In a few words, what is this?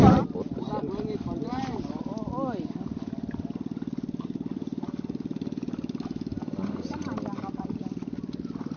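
small motor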